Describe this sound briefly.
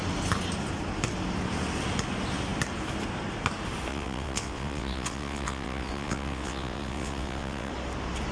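A basketball bouncing on a concrete court and striking the hoop and backboard: a scatter of sharp, irregular knocks over a steady low rumble.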